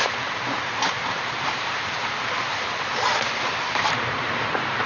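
Camping gear being handled and packed: fabric rustling with a few sharp clicks and knocks, over a steady hiss of background noise.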